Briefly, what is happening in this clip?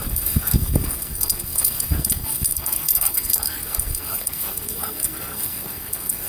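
Dogs whimpering now and then, with an occasional bark, over walking footsteps and frequent clicks of a handheld phone.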